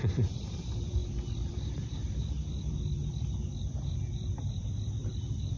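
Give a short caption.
Insects chirping steadily outdoors: a faint, high, regularly pulsing note.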